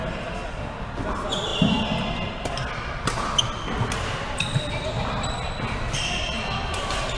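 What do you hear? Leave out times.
Badminton rally: rackets striking the shuttlecock in repeated sharp clicks, with footfalls and shoe squeaks on the wooden court floor, in a large echoing hall with voices in the background.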